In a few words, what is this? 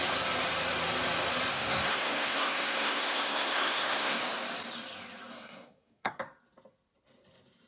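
drill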